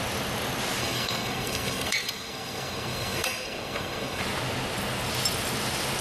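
Glass Pyrex conical flasks clinking as they are handled on the hot plate: two sharp clinks about two and three and a half seconds in, with fainter taps around them, over a steady low hum.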